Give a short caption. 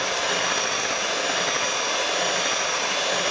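Electric hand mixer whipping cream in a glass bowl, beating it toward firm peaks.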